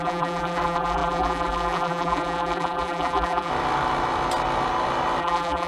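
Professional cotton candy machine running: its motor and spinning head give a steady hum with a faint steady whine, and a single small click comes about four and a half seconds in.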